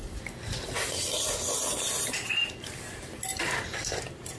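A child slurping thick udon noodles, with light clicks of chopsticks and tableware, the sharpest about three and a half seconds in.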